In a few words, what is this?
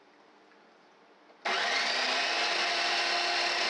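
food processor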